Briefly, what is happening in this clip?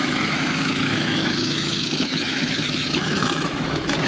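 Garbage disposal running and grinding chunks of raw pumpkin into pulp: a steady, loud grinding noise over the motor's low hum.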